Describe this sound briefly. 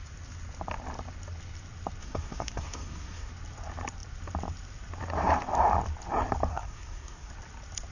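Underwater ambience through a camera's waterproof housing.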